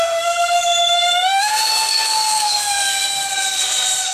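Electric ducted fans of a Freewing Su-35S R/C jet model whining loudly in flight, the pitch stepping up about one and a half seconds in as the throttle opens, then easing down and dropping near the end.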